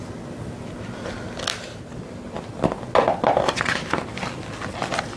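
Glossy program pages being turned by hand: a sharp paper snap about a second in, then a cluster of rustling and crackling as a page is flipped over.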